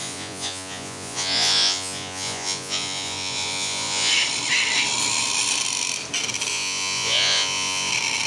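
Triton cockatoo chicks giving harsh, rasping begging calls: four short hoarse bursts spread a couple of seconds apart, over a steady background hiss.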